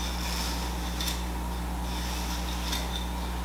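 Steady low hum of room tone, with a couple of faint strokes of a bristle hairbrush being drawn back through the hair.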